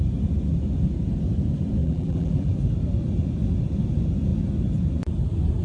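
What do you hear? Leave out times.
Steady low roar of a jet airliner cabin in flight, picked up by a phone microphone.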